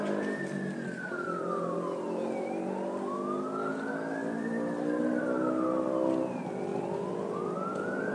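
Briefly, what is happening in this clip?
A siren wailing slowly.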